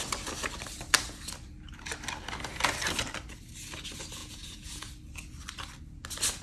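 Paper banknotes rustling and sliding against each other as a stack of prop bills is pulled out of a binder envelope and handled along with a paper currency strap, in faint, irregular strokes.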